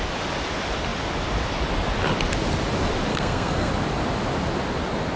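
Steady rushing noise of ocean surf on the beach, with a few faint clicks in the middle.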